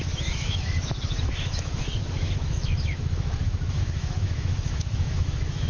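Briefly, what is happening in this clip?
Wind buffeting the microphone outdoors: a loud, steady, fluttering low rumble.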